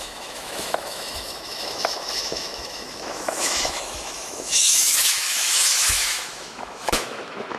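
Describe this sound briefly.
Scattered firecracker bangs.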